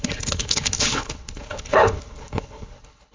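A dog panting in quick breaths, then one short bark about two seconds in, after which the sound fades away.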